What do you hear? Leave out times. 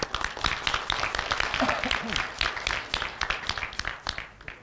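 Audience applauding.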